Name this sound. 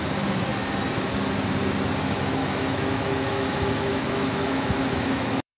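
milling machine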